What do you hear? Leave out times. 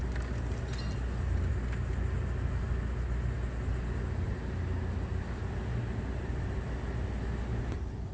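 Street ambience while riding along on a scooter: a steady low rumble with car traffic around.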